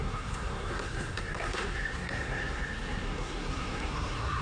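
Hollow bamboo sticks of a homemade wind chime clacking against each other a few times about one and a half seconds in, as a young elephant pushes under it. Birds chirp faintly around it.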